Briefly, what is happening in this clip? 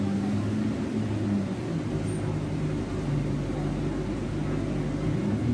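Alexander Dennis Enviro200 single-deck bus's diesel engine heard from inside the passenger saloon.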